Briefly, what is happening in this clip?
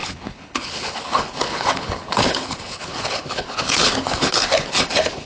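Cardboard box insert being handled and pried at by hand: an irregular run of scrapes, rustles and knocks of cardboard and plastic toy parts as a plastic floor plate is worked out of it.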